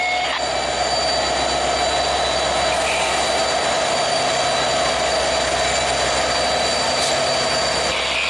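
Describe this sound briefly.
A pair of EMD SD70ACU diesel-electric locomotives passing close by with their engines running, giving a steady drone.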